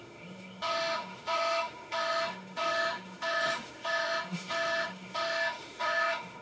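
Alarm beeping in a fast, even series of about ten pitched beeps, starting about half a second in and stopping near the end, as if switched off. A lower buzz sounds under it about every two seconds.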